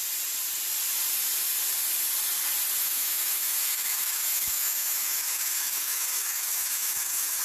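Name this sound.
cut-off tool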